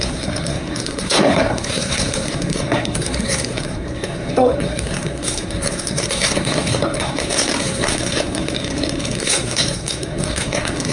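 Packaging of a boxed pre-built card deck crinkling and tearing as it is opened by hand, with scattered rustles and small handling clicks and one louder rustle about one and a half seconds in.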